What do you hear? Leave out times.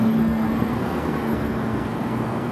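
Steady urban traffic noise, an even roar with a low steady hum running through it.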